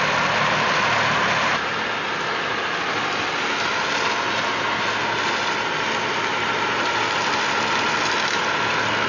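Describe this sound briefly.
Tractor-mounted RASCO MAXIMA crane mower running, its HYDRA mowing head cutting grass and weeds on a bank over the steady drone of the Claas Arion 620 tractor's engine.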